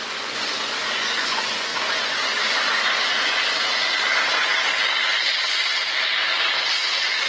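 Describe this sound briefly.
Steam hissing from ČSD class 354.1 tank locomotive 354.1217 on a depot turntable.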